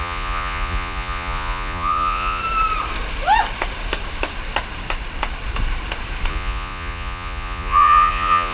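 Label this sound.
ocean waves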